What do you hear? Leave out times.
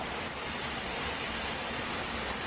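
Freight train of loaded container wagons running through at speed.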